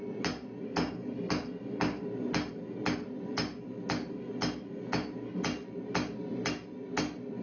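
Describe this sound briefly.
Hand hammer blows on a red-hot steel bar lying on an anvil, flattening and drawing out the round bar.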